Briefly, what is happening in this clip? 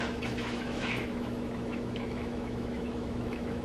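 Steady electrical hum of a quiet small room.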